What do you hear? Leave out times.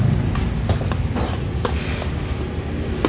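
Fried rice sizzling in a wok as a metal spatula stirs and tosses it, with sharp irregular clanks of spatula on pan over a low steady rumble.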